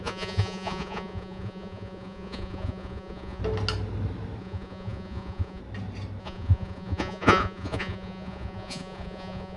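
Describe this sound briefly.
A metal ladle knocking and scraping against a metal cooking pot and a steel plate, with several separate clinks.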